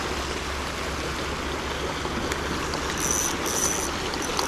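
Fast-flowing river rushing steadily, with a faint high whine that comes and goes twice in the second half.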